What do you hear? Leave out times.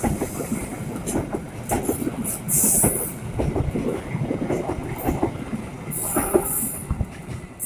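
Argo Wilis passenger train coaches rolling past: steel wheels clattering over rail joints and points, with several short high wheel squeals, fading as the last coach moves away around the curve.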